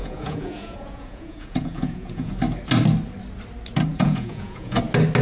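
Screwdriver tightening the mounting screws of a fan heater's thermostat against the sheet-metal frame: a string of irregular metal clicks and short scrapes, the loudest about three seconds in.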